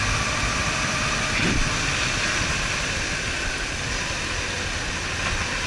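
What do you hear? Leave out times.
Suzuki V-Strom 650's V-twin engine running as the bike rides slowly, with steady road and wind noise.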